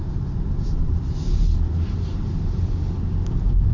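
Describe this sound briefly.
Steady low road and engine rumble heard from inside a moving car.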